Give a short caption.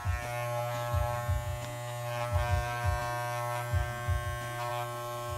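Corded electric dog clippers running with a steady buzz while trimming a miniature schnauzer's coat.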